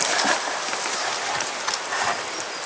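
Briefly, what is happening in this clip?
Outdoor rural ambience.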